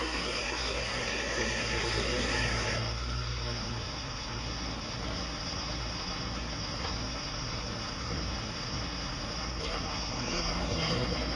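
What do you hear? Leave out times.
A vehicle engine running steadily under the murmur of bystanders' voices, with a few light knocks.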